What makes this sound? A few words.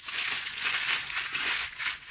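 paper bag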